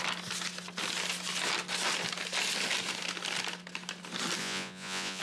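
Packing paper crinkling and rustling as it is handled and unfolded, with a steady low hum underneath.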